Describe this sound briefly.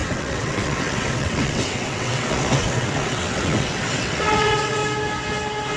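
Indian passenger train running at speed, heard from an open coach doorway: the steady running noise of the wheels on the rails.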